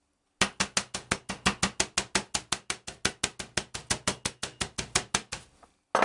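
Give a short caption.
Wooden meat mallet pounding chops through a plastic bag on a plastic cutting board.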